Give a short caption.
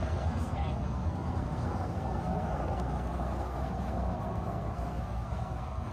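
Street traffic.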